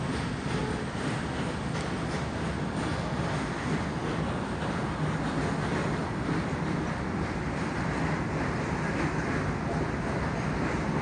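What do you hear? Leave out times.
A train rolling past at close range, its running noise steady and slowly growing louder.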